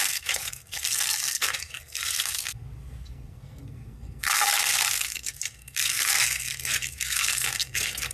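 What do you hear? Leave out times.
Dried clay coated in glitter being cracked and crushed.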